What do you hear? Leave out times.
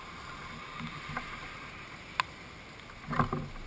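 A house sparrow pecking at seed and a fat ball inside a wooden feeder: irregular sharp beak taps and dull knocks on the wood, coming in scattered clusters.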